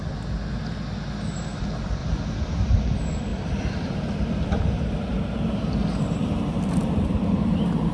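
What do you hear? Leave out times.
JCB backhoe loader's diesel engine running steadily.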